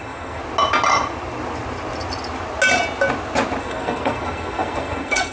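A steel spatula stirring masala in a stainless steel pot, clinking against the pot a few times with a short metallic ring.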